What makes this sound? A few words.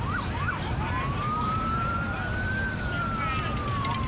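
siren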